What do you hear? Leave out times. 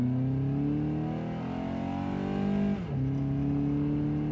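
Honda Accord VIII's 2.4-litre K24Z3 four-cylinder, heard at its custom open intake with a K&N filter and the intake resonator removed, pulling up through the revs.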